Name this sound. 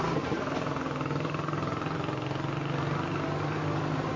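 engine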